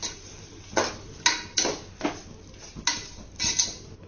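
A spoon stirring a tomato and onion masala in a cooking pan, scraping and knocking against the pan in short strokes roughly every half second to second.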